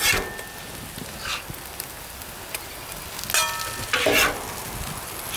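Food sizzling on a Blackstone flat-top griddle, with a few clinks and scrapes of a metal utensil; one clink about halfway through rings briefly.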